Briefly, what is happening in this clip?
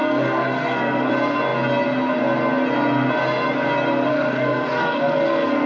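Bells of St. Peter's Basilica pealing, several large bells ringing together in one dense, unbroken wash of overlapping tones.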